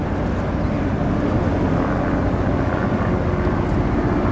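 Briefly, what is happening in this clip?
Crude oil tanker's engine hum as it passes close.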